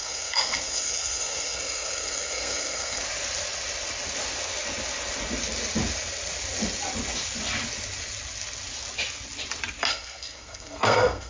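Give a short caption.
Flourless protein pancake batter sizzling in a hot nonstick frying pan, a steady faint hiss, while a fork scrapes the batter out of a bowl with a few light clinks.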